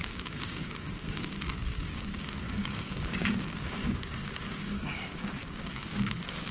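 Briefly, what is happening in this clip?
Wood fire of stacked logs with green pine boughs laid on top, crackling and hissing as it catches.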